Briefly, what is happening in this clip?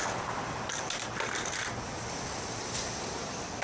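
Skateboard flip tricks on brick pavers.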